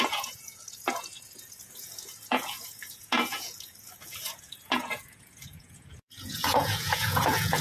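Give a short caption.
Chopped onions and green chillies frying in hot oil in a large aluminium pan over a wood fire. A few sharp clicks come first.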